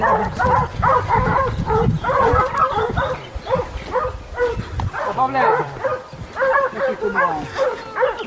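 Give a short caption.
A pack of hunting hounds baying in thick brush, several voices overlapping, as they give tongue on a scent.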